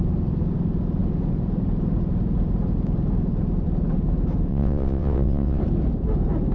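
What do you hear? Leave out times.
Hummel Ultracruiser light aircraft's engine and propeller running steadily while it rolls along the runway, with wind and runway rumble around the open cockpit.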